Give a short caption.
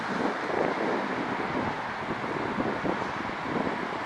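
Steady road traffic on a busy multi-lane city street heard from above.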